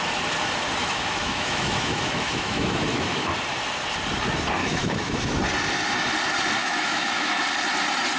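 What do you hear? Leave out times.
Steam locomotive No. 9351 standing with its train, steam hissing steadily from the engine.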